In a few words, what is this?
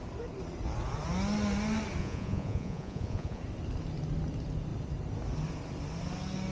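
vehicle engine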